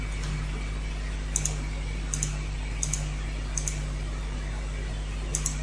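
Five faint computer-mouse clicks over near silence, each a quick double tick of the button being pressed and released, the last one near the end.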